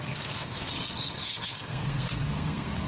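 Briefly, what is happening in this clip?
Soft pastel stick scratching and dabbing on paper in short, irregular strokes, faint, over a low steady hum.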